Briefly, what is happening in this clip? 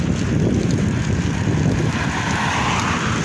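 Road traffic passing a moving bicycle, with wind noise on the microphone throughout.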